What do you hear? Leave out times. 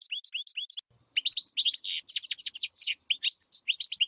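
European goldfinch of the large 'Major' type singing.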